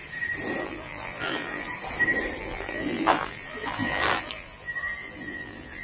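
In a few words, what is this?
crickets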